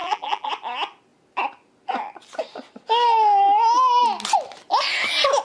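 Baby laughing hard in quick, rhythmic bursts, then a long high-pitched squeal of laughter about three seconds in. Paper is torn near the end, a short rough ripping noise.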